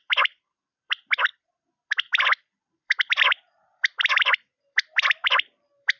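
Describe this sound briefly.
Recorded common quail calls.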